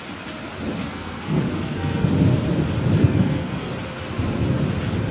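Steady heavy rain with a low rumble of thunder that builds about a second in, is loudest around the middle and fades near the end.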